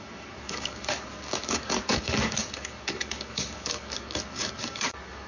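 Cardboard shipping box being opened by hand: a quick irregular run of snips, crackles and clicks from the packing tape and cardboard flaps, lasting about four seconds and then stopping.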